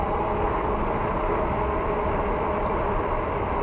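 Steady wind noise rushing over the microphone, with road hum from a fat-tire electric bike rolling on asphalt at about 21 mph.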